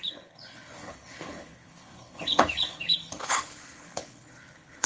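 Steel spatula stirring and scraping thick moong dal paste in ghee in a non-stick kadai, a few scrapes and knocks against the pan. A bird chirps in short runs of quick, falling high notes in the background.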